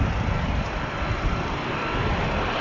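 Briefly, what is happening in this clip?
Boeing 737 on final approach with gear down, its twin CFM56 turbofans growing louder as it closes in and passes low overhead, with a steady whine over the jet noise.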